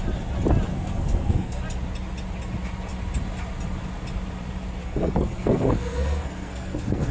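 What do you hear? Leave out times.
Diesel engine of heavy earthmoving equipment running steadily at low speed, a continuous low drone.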